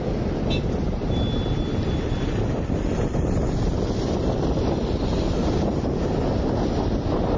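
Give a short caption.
Vehicle horns honking in short repeated bursts at several different pitches, over a steady din of road traffic.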